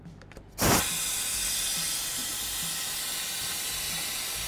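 Air-driven coolant vacuum filler switched on about a second in: a sharp rush of compressed air, then a steady loud hiss as the air flows through the tool and pulls a vacuum on the cooling system.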